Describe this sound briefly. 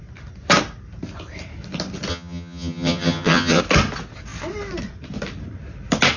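Cardboard shipping box being slit open and unpacked.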